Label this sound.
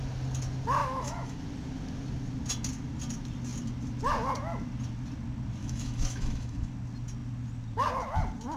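dog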